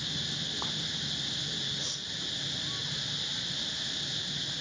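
Steady high-pitched drone of insects calling, with a couple of faint short chirps over it.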